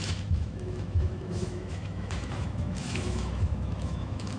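Hands pressing and shaping a sticky honey-and-nut mixture on parchment paper: faint rustling and crinkling of the paper with soft squishing, broken by a few brief, sharper rustles.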